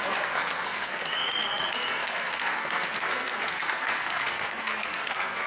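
Spectators applauding and clapping steadily as the winner's hand is raised. A brief high whistle comes about one and a half seconds in.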